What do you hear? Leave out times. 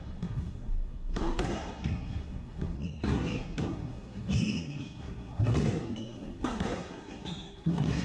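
Squash rally.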